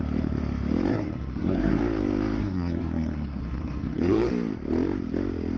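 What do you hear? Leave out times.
Dirt bike engine being ridden hard, its pitch rising and falling over and over as the throttle opens and closes, with a few sharp knocks from the bike over bumps.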